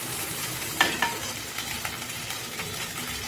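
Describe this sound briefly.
Butter sizzling steadily under a stack of milk-soaked bread slices frying in a nonstick kadhai. A few clicks and scrapes of a steel spoon and wooden spatula against the pan come as the bread is turned and pressed down.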